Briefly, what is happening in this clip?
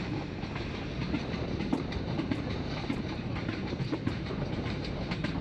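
A passenger train running at speed, heard from an open window of one of its coaches: a steady rumble of wheels on the track, with a constant patter of clicks and clacks over the rail joints.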